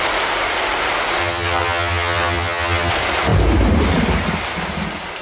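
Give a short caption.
Steady, heavy rain with rolling thunder.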